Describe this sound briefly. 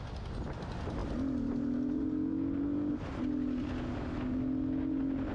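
Yamaha R15's single-cylinder engine pulling under acceleration.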